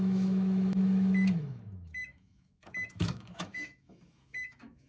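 Microwave oven running with a steady hum that winds down and stops about one and a half seconds in as the heating cycle ends, followed by a string of short high beeps about 0.8 s apart and a clunk.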